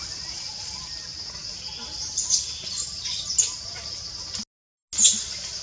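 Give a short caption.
Forest ambience: a steady high-pitched drone under a low rumble.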